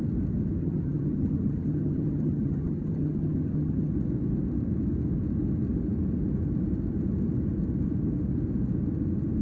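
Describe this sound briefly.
Jet airliner cabin noise heard from a window seat over the wing: a steady, unbroken rumble of the engines and airflow as the plane climbs.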